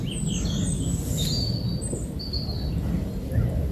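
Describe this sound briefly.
Outdoor lakeside ambience.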